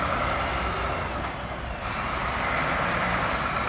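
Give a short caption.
Heavy diesel trucks driving past in a run of short clips cut together: engines running with a deep drone and tyre noise, each pass swelling and fading, with abrupt changes between clips.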